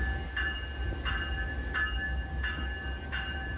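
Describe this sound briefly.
Amtrak GE Genesis diesel locomotive running close by with a heavy low rumble.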